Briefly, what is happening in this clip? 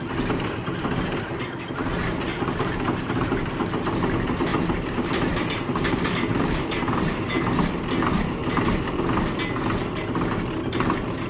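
John Deere 4850 tractor's six-cylinder diesel engine running steadily just after a cold start, with frequent sharp ticks over the engine sound.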